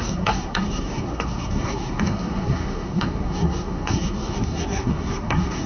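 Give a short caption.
Chalk writing on a blackboard: faint, irregular taps and short scratches of the chalk strokes, over a low steady room hum.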